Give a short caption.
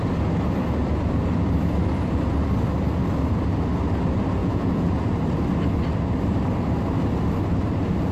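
Class 994 Tyne and Wear Metrocar heard from inside the saloon while running.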